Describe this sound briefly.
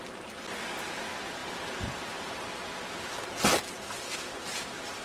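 Steady rush of water running over rocks.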